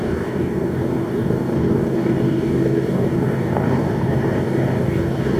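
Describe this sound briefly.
Diesel-electric freight locomotives of a BNSF coal train working under load, pulling full coal hoppers slowly up a 1% grade. A steady low engine drone that grows gradually louder as the locomotives come closer.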